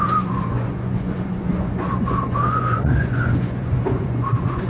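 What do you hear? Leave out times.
A person whistling a wavering tune in three short phrases.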